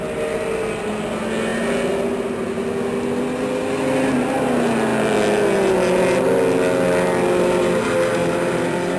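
Several race car engines running at speed around a short oval track, several engine notes heard at once and drifting in pitch as the cars go by, getting louder over the first few seconds.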